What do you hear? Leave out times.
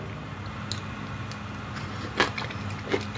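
Close-miked crunching and chewing of battered, deep-fried enoki mushrooms: a string of sharp, crispy bites and chews.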